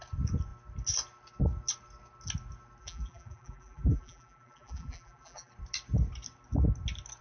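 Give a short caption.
Close-up eating sounds: wet chewing and lip smacks on a mouthful of rice and fish, with fingers pressing and scooping rice on a plate. Irregular soft thuds and sharp clicks.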